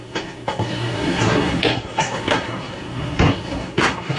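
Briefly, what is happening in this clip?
Household furniture and appliances being handled and set down: a wooden slatted shelf and a microwave give an irregular series of sharp knocks, clunks and scuffs.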